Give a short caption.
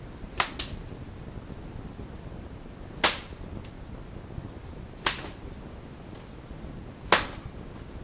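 Leather bullwhip cracked again and again.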